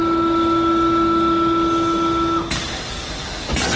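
Auto-feeding CNC wood lathe running with a steady two-tone motor whine that cuts off suddenly about two and a half seconds in, followed near the end by a short, loud burst of hissing.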